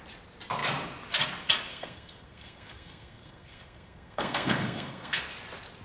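Clothes rustling as a shirt is pulled off and handled, with knocks and rattles from a metal locker at its open door. The sounds come in a few short bursts, a cluster about half a second in and another about halfway through.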